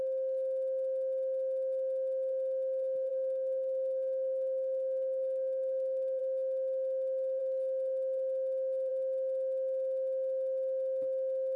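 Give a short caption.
A single steady pure tone, mid-pitched and unchanging, with faint higher overtones.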